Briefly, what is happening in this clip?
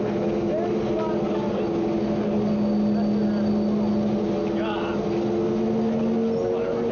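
Detachable chairlift terminal machinery whining.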